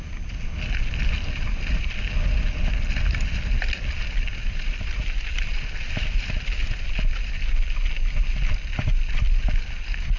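Mountain bike rolling along a gravel track, with wind buffeting the camera's microphone in a steady low rumble and a few short knocks and rattles from bumps along the way.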